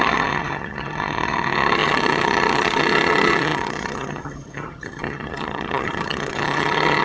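Car engine and road noise heard from inside the cabin while driving, a steady sound that swells and eases a little.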